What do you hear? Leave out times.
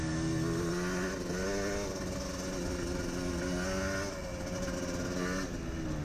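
Trail motorcycle engine running under way along a rough dirt lane. Its note climbs and drops again and again as the throttle is opened and eased.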